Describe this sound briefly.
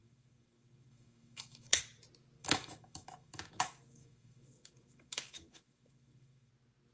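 Sharp plastic clicks and taps as Stampin' Blends alcohol markers are handled: caps pulled off and snapped on, and markers knocked against the table.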